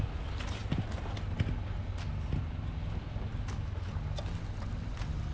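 Pajero engine running steadily at low crawling speed, with branches and brush scraping and snapping against the body every second or so.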